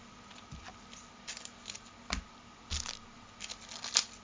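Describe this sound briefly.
Football trading cards being handled and shuffled.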